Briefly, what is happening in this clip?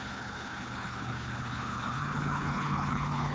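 2000 Chevrolet Silverado's 4.8-litre V8 idling steadily through a muffler with its fiberglass packing removed.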